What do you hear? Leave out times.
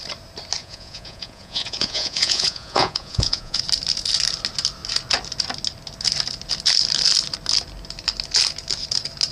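Trading card pack wrappers being torn open and crinkled, with the cards rustling and clicking as they are handled. The handling noises come and go.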